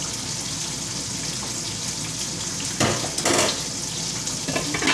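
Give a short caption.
Food frying in oil in a frying pan, a steady sizzle.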